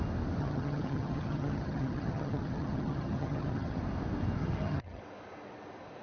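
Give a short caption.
Loud, uneven low rumble of outdoor harbour noise, with no clear engine tone.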